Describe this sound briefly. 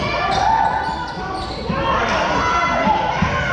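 Basketball dribbled on a hardwood gym floor, with repeated bouncing thumps, under voices of players and spectators calling out in an echoing gymnasium.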